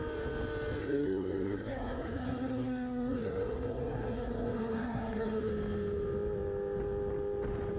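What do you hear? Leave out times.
Racing motorcycle engine heard from on board at race speed.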